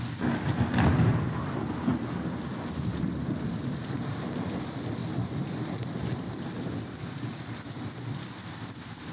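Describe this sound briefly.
Heavy rain pouring steadily in a thunderstorm, with low rumbles of thunder swelling up several times.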